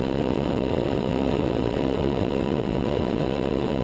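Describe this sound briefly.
Motorcycle cruising at a steady speed: the engine's drone, with a faint hum that drifts slowly in pitch, under loud wind rushing over the camera microphone.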